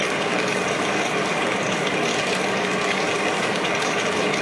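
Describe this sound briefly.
Monarch engine lathe taking a heavy turning cut in 4140 steel with a carbide insert. The spindle and gearing run steadily under load, with short chips breaking off the tool throughout.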